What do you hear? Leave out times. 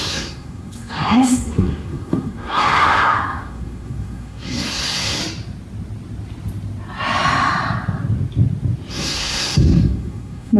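A woman's deep, audible exercise breathing.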